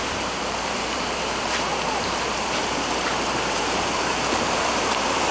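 Shallow mountain stream rushing steadily over boulders and rocks, growing slightly louder towards the end.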